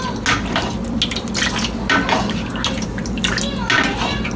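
Pan juices ladled and poured over roast chickens in an enamel roasting pan, splashing and dripping back into the pan. The ladle knocks against the pan three times, about a second and a half apart.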